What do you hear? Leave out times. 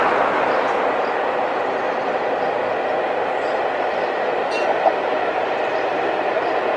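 Locomotive-hauled passenger trains rolling over a concrete railway bridge, heard at a distance.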